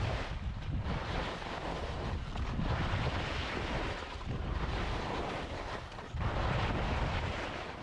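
Wind rushing over the microphone of a skier's action camera, with the hiss of skis sliding through snow, a steady rushing noise that swells and eases every couple of seconds with the turns.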